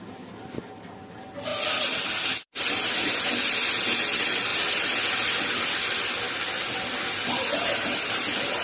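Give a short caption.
Ground green masala paste sizzling in hot oil in a steel pan as it is stirred with a ladle.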